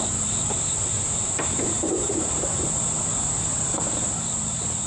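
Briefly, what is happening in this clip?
Insects trilling in the background, a constant high-pitched drone. There are faint, scattered clicks and knocks from handling a plastic fuel can and a pump hose.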